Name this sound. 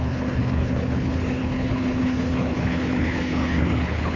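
ice resurfacer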